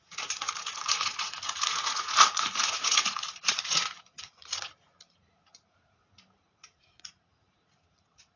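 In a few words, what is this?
screwdriver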